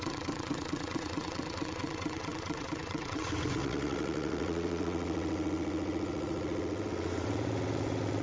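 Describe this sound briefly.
Perkins 6.372 six-cylinder diesel engine test running.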